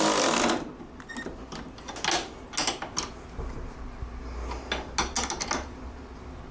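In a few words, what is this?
cordless ratchet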